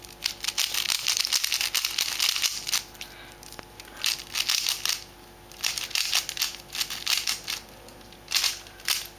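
Rubik's cube being turned by hand: runs of rapid plastic clicking and scraping as the layers turn, about five runs with short pauses between them.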